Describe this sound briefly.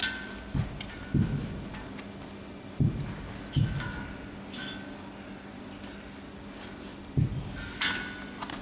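A few dull thumps and scuffing, rustling noises as a kettlebell with a rubber resistance band tied to its handle is handled and shifted on artificial turf.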